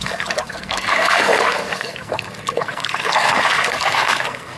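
Hands sloshing and splashing through shallow muddy water while groping for fish, in a few short bouts.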